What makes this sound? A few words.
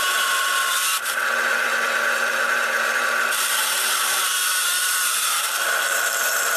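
drill press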